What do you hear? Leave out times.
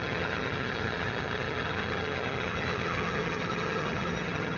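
2010 Honda CBR1000RR's inline-four engine idling steadily.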